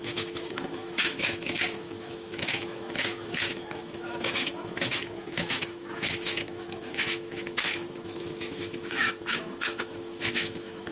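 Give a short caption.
Kitchen knife chopping a red onion on a plastic cutting board.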